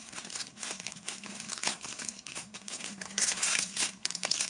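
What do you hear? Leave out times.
Plastic shrink-wrap being torn open and peeled off a CD jewel case by hand, with continuous crinkling and crackling.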